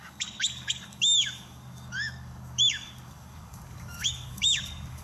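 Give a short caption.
Sheepdog handler's whistle commands.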